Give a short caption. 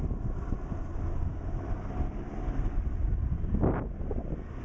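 Wind buffeting the microphone over the steady low rumble of a tour helicopter.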